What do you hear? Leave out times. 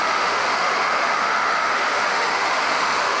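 Farm tractor's diesel engine running steadily at a constant speed, with a steady whine over the engine noise.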